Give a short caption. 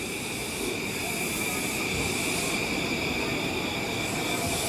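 JR E235 series electric commuter train creeping into the platform at low speed: a steady rumble of wheels on rail, with a constant high whine held throughout.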